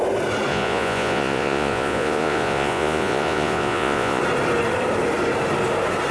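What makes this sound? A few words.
electric train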